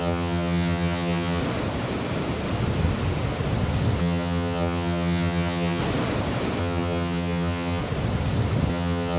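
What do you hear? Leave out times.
River white water rushing over rocks: a steady, dense rushing noise.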